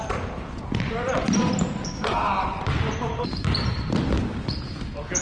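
A basketball bouncing on a hardwood gym floor, several uneven knocks, mixed with short high squeaks from sneakers during a pickup game.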